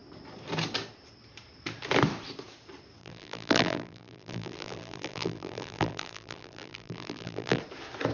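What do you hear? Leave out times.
Cardboard shipping box being opened by hand: packing tape slit with scissors and the flaps pulled open, a run of irregular rustles, scrapes and rips.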